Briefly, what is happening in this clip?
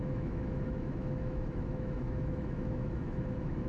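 Steady cabin noise of an Airbus A321neo in flight.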